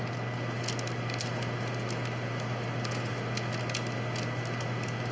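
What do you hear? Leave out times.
Scattered light clicks, knocks and short scraping rustles of hand work inside a boat's hull, over a steady low hum.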